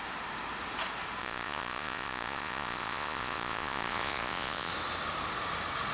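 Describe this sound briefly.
Steady traffic-like rumble and hiss, with a CRH1B high-speed electric multiple unit drawing near along the line.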